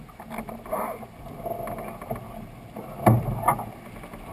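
Dufour 45e sailing yacht under way, with a steady hiss of wind and water and scattered clicks and knocks of crew working on deck. The loudest is a single heavy thump about three seconds in, followed by a short clatter.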